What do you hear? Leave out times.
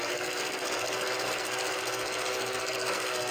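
Film projector running: a steady mechanical clatter with a hum that rises slightly as it starts.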